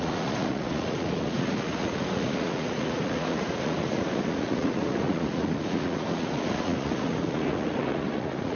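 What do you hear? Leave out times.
Sea surf: waves breaking and washing up onto a sandy beach in a continuous rushing wash.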